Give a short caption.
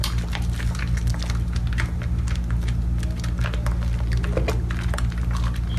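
Soapy hands lathering a bar of cocoa butter soap: wet squishing with a fine crackle of popping foam.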